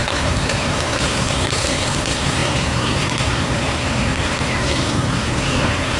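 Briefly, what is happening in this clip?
Woodland ambience.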